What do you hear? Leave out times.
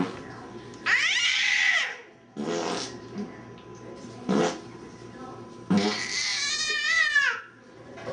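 An infant of almost a year letting out high-pitched, wavering squeals and blowing wet raspberries, in short separate bursts with pauses between; the longest squeal wobbles and slides down in pitch.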